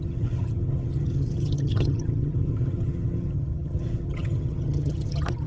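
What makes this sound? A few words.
boat motor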